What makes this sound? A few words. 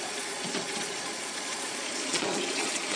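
water tap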